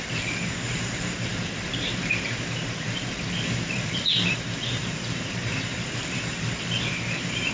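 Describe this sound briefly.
Outdoor dawn ambience: small birds chirping now and then.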